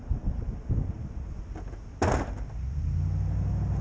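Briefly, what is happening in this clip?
Ford F-250 pickup's engine running steadily as the truck drives and plows snow, its pitch shifting a few times with engine speed.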